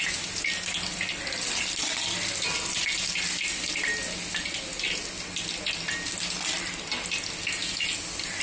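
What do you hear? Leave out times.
Hot oil sizzling in an iron kadai as fried chicken 65 pieces are lifted out with a steel slotted spatula, with a few sharp clinks of the spatula against the kadai and a steel colander.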